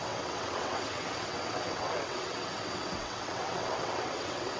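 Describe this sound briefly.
Miele bagged canister vacuum cleaner running on carpet: a steady motor whine with a high tone.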